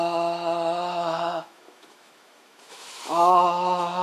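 A man's voice singing two long held notes at a steady pitch, chant-like. The first ends about one and a half seconds in, and the second begins near the end.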